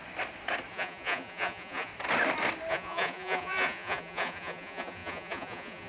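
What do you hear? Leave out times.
Epson L550 inkjet printer printing a page.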